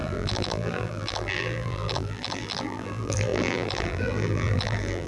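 Typing on a smartphone's on-screen keyboard: a quick, irregular string of light clicks, one for each key tapped, over a faint low hum.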